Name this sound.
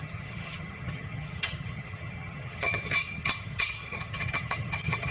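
bag handling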